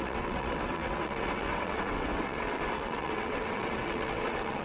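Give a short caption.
Onboard sound of a dirt-track race car's engine running steadily at moderate revs, its pitch drifting slowly down and up.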